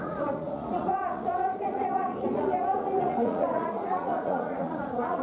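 People talking in a room, the words indistinct.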